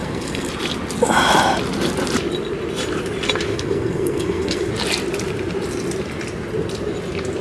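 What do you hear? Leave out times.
Scattered rustling, crinkling and light clicks and knocks of things being handled.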